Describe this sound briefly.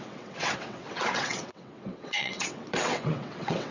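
Black soft-sided fabric suitcase being pressed down and worked shut: a string of irregular rustles, scuffs and clicks from its fabric, frame and fittings, as the overfull case resists closing.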